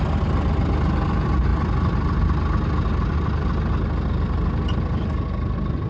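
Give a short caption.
Scania R450 truck's 13-litre inline-six diesel idling steadily with a constant low drone.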